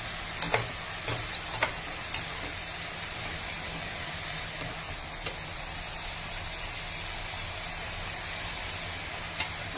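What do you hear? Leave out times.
Chopped green onions frying with a steady sizzle in an aluminium kadhai, with the clicks and scrapes of a metal slotted spoon stirring against the pan.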